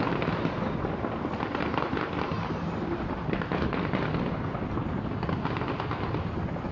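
Skyscraper fireworks display going off in a dense, continuous barrage of bangs and crackles.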